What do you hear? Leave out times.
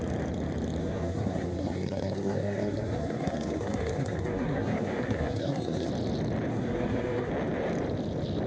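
Motorcycle engine running under way, heard from a helmet-mounted camera along with wind rush, its pitch rising and falling with the throttle and gear changes.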